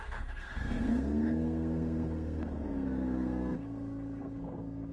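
Mazda RX-8's rotary engine starting. It cranks, catches about a second in and rises to a fast idle, then settles to a lower, steady idle about two-thirds of the way through.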